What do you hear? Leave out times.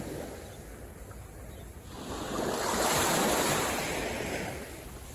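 Small waves breaking and washing up over a white sand beach.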